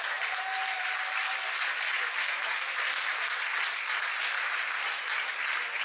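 An audience applauding in steady, dense clapping.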